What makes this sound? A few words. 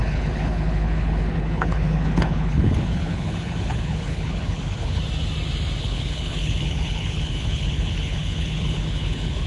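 car engine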